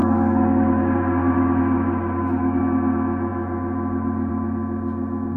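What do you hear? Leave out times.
28-inch Oetken Sedna planetary gong, tuned to 181.6 Hz (F#2), played with a soft fluffy mallet: it rings long and fades slowly.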